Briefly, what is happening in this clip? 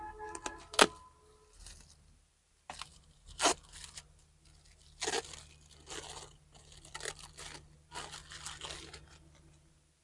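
Shiny metallic gift-wrapping paper being torn off a box and crinkled, in irregular rustling and tearing bursts with a few sharp snaps early on.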